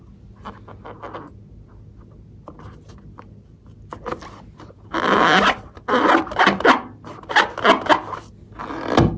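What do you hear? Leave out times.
Fingers gripping and rubbing a rubber balloon, giving a run of short squeaks and rubbing sounds.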